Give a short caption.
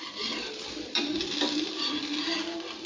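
Spatula scraping and clicking under a rava uttapam on a hot dosa pan, with faint frying.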